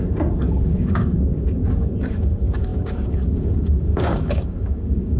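A soft tool bag of detailing supplies is lifted out of a pickup's back seat and set down on a concrete driveway: light clicks and knocks of handling, then a single louder thud about two-thirds of the way through as the bag lands, over a steady low rumble.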